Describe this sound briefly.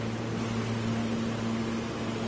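R160 New York City subway train standing at the platform, its onboard equipment giving a steady hum.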